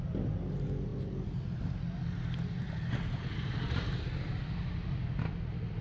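Motorcycle engine idling steadily, a low even rumble.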